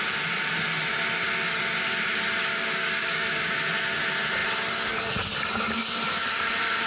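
Snowmobile running steadily at speed across lake ice: an even engine drone under a constant rushing noise.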